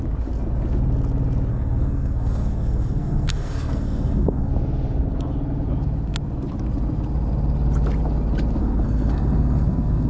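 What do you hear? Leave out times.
Fishing boat's engine running steadily, a low droning hum with a few light knocks over it.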